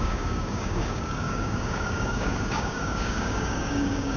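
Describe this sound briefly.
New York City subway 1 train of R62A cars running along the platform: a loud, steady rumble with the clickety-clack of wheels over rail joints.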